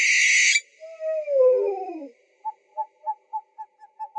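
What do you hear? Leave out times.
Owl calls: three falling, wavering calls, with a harsh hissing screech between each pair.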